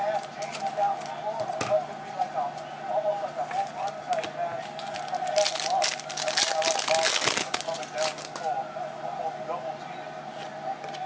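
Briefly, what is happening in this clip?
Plastic card sleeves and rigid top loaders clicking and rustling as a stack of trading cards is handled.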